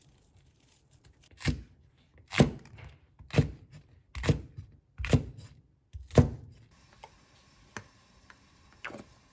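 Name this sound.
food preparation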